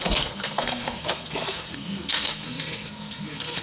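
Hand-cranked die-cutting and embossing machine being turned, the stacked plates and embossing sandwich rolling through under pressure with a run of irregular clicks and knocks.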